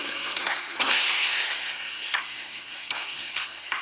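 Battery-powered TrackMaster Thomas toy engine's small geared motor whirring on plastic track, louder about a second in and then easing off, with several sharp plastic clicks and knocks from the toy track set.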